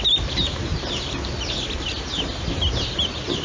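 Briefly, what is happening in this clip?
Ducklings peeping.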